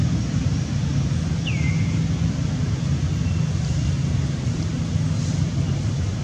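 A steady low rumble throughout, with one brief chirp falling in pitch about one and a half seconds in.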